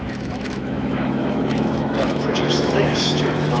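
Westland Lysander's nine-cylinder radial engine and propeller droning as the aircraft flies towards the listener, growing steadily louder with its pitch rising slightly.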